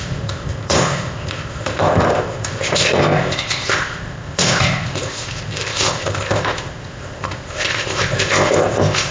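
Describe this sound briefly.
Unboxing handling noise: a cardboard box being slit, opened and rummaged, with irregular knocks and clatter as hard plastic Thule roof-rack foot units are taken out and set down on a table.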